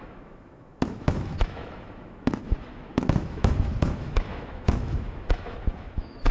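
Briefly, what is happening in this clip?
Fireworks finale barrage: aerial shells bursting in rapid succession, dozens of sharp booms with crackling between them.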